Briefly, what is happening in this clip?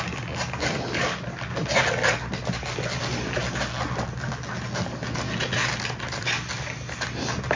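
Two-week-old American bully puppies making short, irregular breathy sounds, over a steady low hum.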